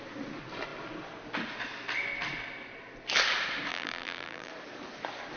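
Ice hockey rink sounds of skates and sticks on the ice, with scattered light taps. About three seconds in comes one sharp crack that rings on briefly in the arena.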